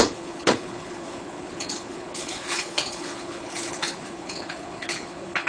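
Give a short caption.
Plastic nutrient bottle being handled.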